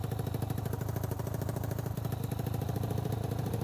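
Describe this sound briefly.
Single-cylinder engine of a modified Vespa Sprint 3V scooter, fitted with a 68 mm big-bore piston and a carburettor, idling steadily with a quick, even firing beat.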